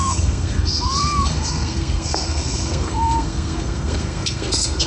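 A few short high calls, each rising then falling in pitch, from an animal, with a cluster of sharp clicks near the end.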